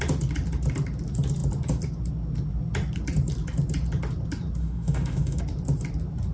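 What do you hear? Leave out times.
Typing on a computer keyboard: irregular runs of key clicks with short pauses, over a steady low hum.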